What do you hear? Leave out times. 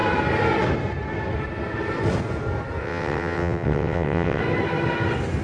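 Warplane propeller engines droning over a steady rumble, their several tones sliding down in pitch as the aircraft pass.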